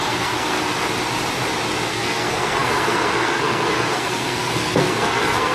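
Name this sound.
hair clipper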